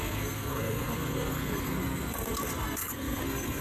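Busy cafe background: a steady low rumble with indistinct voices. A few sharp plastic clicks come about two to three seconds in as the takeaway container is handled.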